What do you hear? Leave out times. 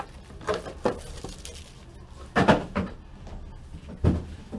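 Plastic shrink wrap and wrapped trading-card packs crinkling and tearing as a card box is unwrapped and its packs handled, in irregular bursts with a few sharp knocks.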